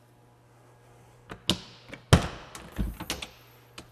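Ambulance side compartment door being handled: a couple of latch clicks about one and a half seconds in, a loud heavy thunk a little past halfway, then a few more clicks and knocks.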